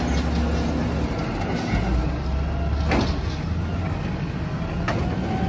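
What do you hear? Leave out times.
Peterbilt 320 automated side-loader garbage truck with a compressed-natural-gas engine, running as it services curbside carts. The whine of the hydraulic arm rises and falls again and again, broken by sharp knocks of carts banging and by air-brake hisses.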